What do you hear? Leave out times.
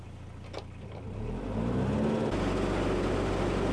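Narrowboat engine running steadily.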